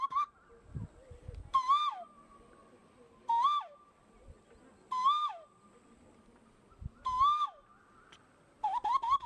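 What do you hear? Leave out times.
Whistled bird-like calls. First a quick run of about eight rising notes.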